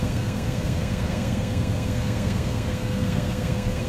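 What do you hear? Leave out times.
Combine harvester harvesting corn, heard from inside the cab: a steady engine and machinery rumble with a constant whine over it.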